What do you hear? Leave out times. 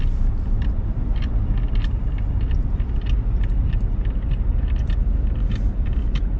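A car driving through city traffic: a steady low rumble of engine and road noise.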